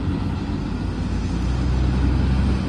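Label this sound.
truck engine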